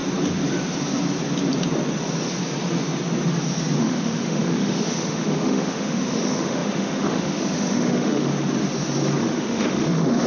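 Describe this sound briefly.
Screwdriver working on the metal brackets of a Mercury outboard powerhead.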